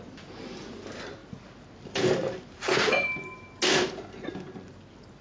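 Crockery and a pot lid being handled: three clinks and knocks between about two and four seconds in, two of them leaving a short ringing tone, with a few light taps before them.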